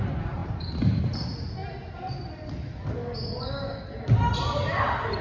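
Basketball bouncing with dull thuds on a hardwood gym floor and short high sneaker squeaks in a large echoing hall. Near the end, two loud rising-and-falling shouts from spectators as a shot goes up.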